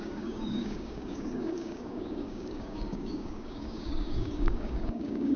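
Wind on an open lakeside, gusting into a low rumble on the microphone about three and a half seconds in, with small birds calling in short, high chirps.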